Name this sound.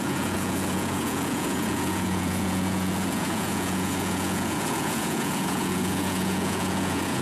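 combine harvester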